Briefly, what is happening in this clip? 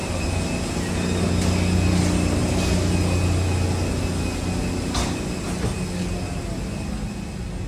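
Steady low hum of a parked airliner's cabin ventilation and onboard systems at the boarding door and in the cabin, with a few short sharp clicks.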